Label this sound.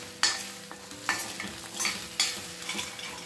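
frying eggs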